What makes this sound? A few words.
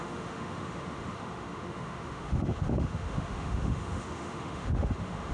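wind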